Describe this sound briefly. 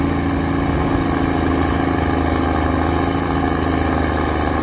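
Heavy diesel engines of a Komatsu PC350 hydraulic excavator and a loaded dump truck running steadily, the engine note swelling and easing as the excavator works its boom and bucket.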